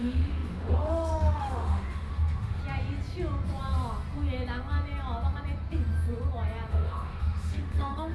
Beitou, Taipei City - Community party
Community party, Children playing in the park, Park next evening activities, Sony PCM D50 + Soundman OKM II
Beitou District, Taipei City, Taiwan, 2 September 2013